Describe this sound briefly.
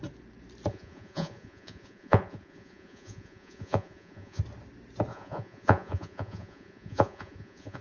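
Irregular knocks and clicks of food preparation at a kitchen counter, some sharp and loud, over a faint steady hum.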